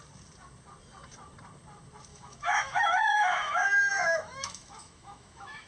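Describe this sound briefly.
Several roosters crowing in turn.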